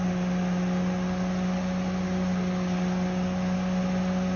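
A steady, even hum at one constant pitch with fainter overtones above it, unchanging throughout.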